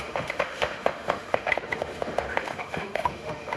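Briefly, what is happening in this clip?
Kitchen knife chopping yellow carrots into strips on a wooden cutting board.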